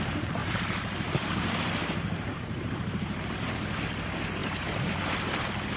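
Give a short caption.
Sea water rushing and splashing along a sailing yacht's hull at the bow while under way, with wind buffeting the microphone.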